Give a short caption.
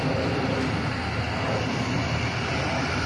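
Amtrak passenger train led by a Siemens Charger diesel locomotive, approaching with a steady low rumble.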